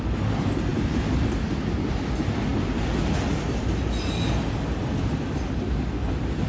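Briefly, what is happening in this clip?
A freight train of autorack cars rolling past: a steady noise of steel wheels running on the rails.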